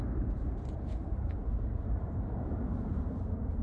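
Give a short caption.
Jet engine noise from a Boeing 737-800's CFM56-7B turbofans as the airliner climbs away after takeoff: a steady low rumble that grows slightly fainter.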